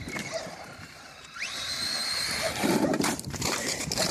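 Brushless electric motor of a DHK Zombie 8E 1/8-scale RC truggy whining up sharply in pitch as it accelerates, holding a high whine for about a second. A rougher burst of noise follows about three seconds in, with scattered crunching and clicking throughout.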